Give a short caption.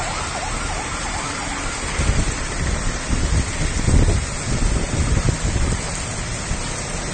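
Heavy rain pouring steadily.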